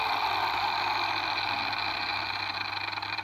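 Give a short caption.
Electric disc grinder switched off and coasting down.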